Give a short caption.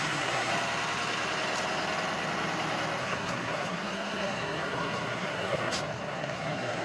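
Truck engine running steadily with the power take-off engaged, turning the hydraulic pump for the Altec boom: an even drone that holds at the same level throughout.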